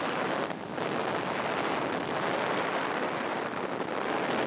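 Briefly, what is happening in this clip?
Helicopter in flight heard from inside the cabin.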